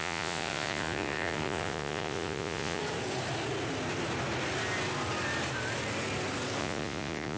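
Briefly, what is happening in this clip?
A field of IMCA Modified dirt-track race cars with V8 engines running at racing speed. The engine notes rise and fall continuously as the cars lap the oval and pass through the turns.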